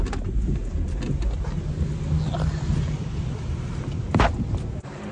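Wind rumbling on the phone's microphone with rain falling, and a single sharp knock about four seconds in.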